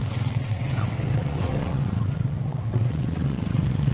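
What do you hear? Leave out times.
Small motorcycle engines running steadily at low revs as several bikes pass one after another on a rough dirt trail.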